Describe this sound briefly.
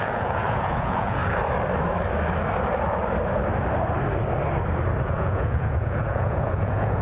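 Jet noise from an F-22 Raptor's twin turbofan engines during a low pass. It is loud and steady.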